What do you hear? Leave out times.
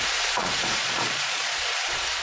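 Tomato and onion sauce base sizzling in a frying pan while a spoon stirs it, with irregular scrapes and knocks of the spoon against the pan.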